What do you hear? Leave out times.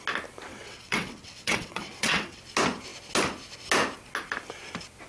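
Hand hammer striking a red-hot mild steel bar on an anvil: an irregular series of sharp, ringing blows with a couple of short pauses. The blows are straightening earlier bends in the bar back out.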